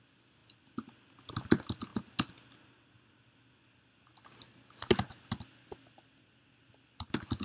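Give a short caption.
Typing on a computer keyboard: short bursts of rapid keystrokes separated by pauses.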